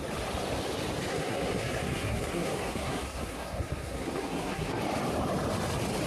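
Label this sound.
ocean waves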